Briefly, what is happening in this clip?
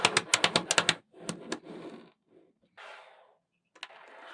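Small magnetic balls clicking and snapping together as they are pressed and joined by hand: sharp single clicks, rapid clattering runs, and stretches of balls rustling and rattling against one another.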